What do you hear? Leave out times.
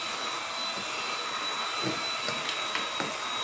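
Electric hand mixer running steadily with a high whine, its beaters whipping a white foamy meringue mixture in a stainless steel bowl.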